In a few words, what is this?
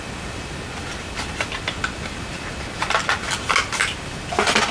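cosmetic compact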